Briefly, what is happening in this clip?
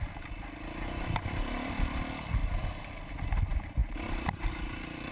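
Dirt bike engine revving up and backing off over and over as the bike is ridden hard along a rough trail, with sharp knocks and rattles as it takes bumps.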